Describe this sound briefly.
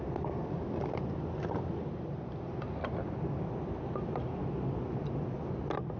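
Steady rushing background noise with a scatter of about seven short, sharp clicks and knocks.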